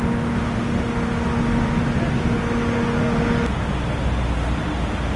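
Steady outdoor background noise with a low steady hum. About two-thirds of the way in, the sound changes abruptly: the hum stops and a deeper low rumble takes over.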